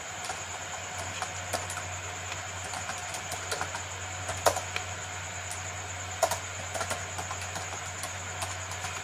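Computer keyboard typing: faint, irregular keystrokes at a slow pace, with a couple of sharper key presses a little before the middle and about two-thirds of the way in, over a steady low hum.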